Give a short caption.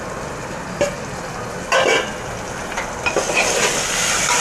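Metal ladle stirring a frying onion-tomato masala in an open pressure cooker, clinking and scraping against the pot over a steady sizzle.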